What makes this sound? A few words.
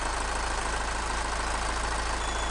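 diesel engine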